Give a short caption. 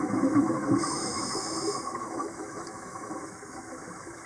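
Underwater scuba breathing heard through the camera housing.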